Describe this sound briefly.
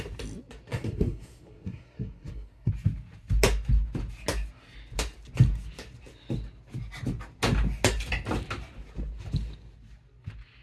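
Small rubber basketball dribbled on a hardwood floor: deep thumps in quick irregular runs, broken by short pauses.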